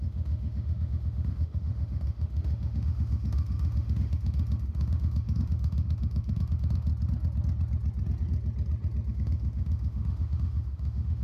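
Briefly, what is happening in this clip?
2005 Victory Kingpin's V-twin engine idling steadily.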